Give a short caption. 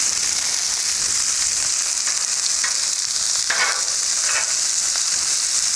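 Smashed ground-beef burger patties and bacon sizzling on a hot Blackstone flat-top griddle: a steady, even frying hiss.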